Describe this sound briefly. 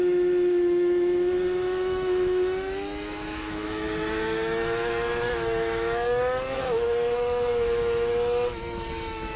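2017 Yamaha YZF-R6's 600 cc inline-four engine at racing revs, heard from on the bike: the pitch dips and climbs several times as the throttle opens and closes, with sudden steps in pitch at gear shifts, over steady wind rush.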